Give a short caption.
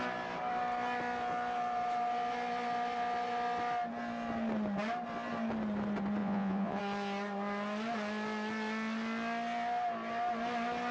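Acura RSX Type S race car's 2.0-litre four-cylinder engine heard from inside the cabin, running hard with its pitch climbing slowly through long pulls.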